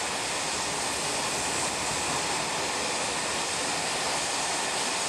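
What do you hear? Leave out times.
Freight train of open-top wagons running through a station at speed.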